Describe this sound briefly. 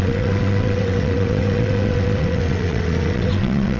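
New Holland backhoe's diesel engine running steadily as the bucket digs a footing trench, heard from inside the cab.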